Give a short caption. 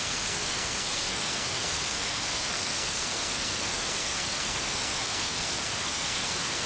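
Loud, steady static hiss, brightest in the high frequencies, with no change.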